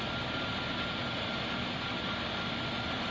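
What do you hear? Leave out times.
Steady loud drone of airport ramp machinery around a parked airliner, with a constant high-pitched whine and a lower hum running through it. There are two small clicks late on.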